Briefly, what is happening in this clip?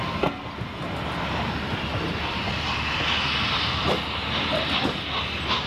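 Steam-hauled train of passenger coaches behind A1 Pacific 60163 Tornado rolling away over pointwork.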